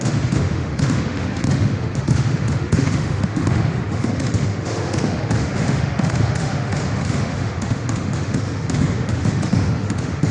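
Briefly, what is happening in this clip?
Several basketballs being dribbled on a hardwood gym floor at once, the bounces overlapping into a dense, irregular run of impacts.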